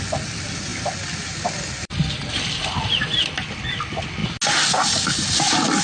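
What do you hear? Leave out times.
Chickens clucking over onions and green chillies sizzling and being stirred in a clay cooking pot.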